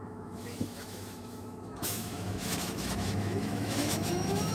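On-board sound of a Van Hool NewA309 city bus driving, its MAN D0836 six-cylinder diesel running with a steady low hum and a single click just under a second in. About two seconds in it gets suddenly louder, with whines rising in pitch.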